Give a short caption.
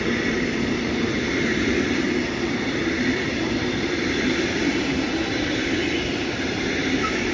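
Container freight train wagons rolling past: a steady rumble of wheels on rail.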